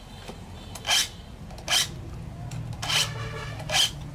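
Hand file rasping across the teeth of a saw blade in four steady strokes, about one a second, sharpening the saw.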